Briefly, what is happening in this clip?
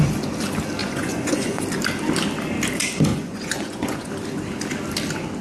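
Eating sounds: fried chicken being torn apart by hand and chewed, with scattered small clicks and short noises, over a steady low hum.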